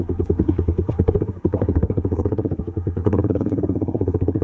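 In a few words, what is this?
motorcycle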